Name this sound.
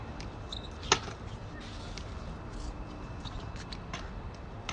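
scooter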